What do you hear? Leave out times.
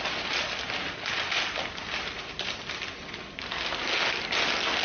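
Dry granola pouring and rattling into a bowl, a continuous crackling patter that swells and eases as it is shaken out.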